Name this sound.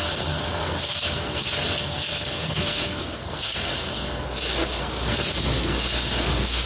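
rabbit fur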